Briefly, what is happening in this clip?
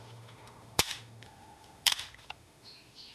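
A hammer tapping an aluminium profile on a wooden block, a scattering of sharp knocks.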